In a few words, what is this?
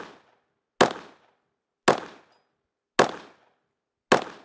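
gunshot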